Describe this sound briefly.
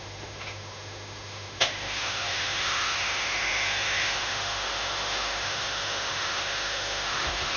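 A few sharp knocks and clicks of handling.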